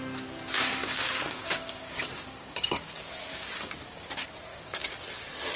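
Wood fire crackling in a clay hearth, with scattered sharp pops and snaps. A banana leaf rustles as it is held over the flames near the end.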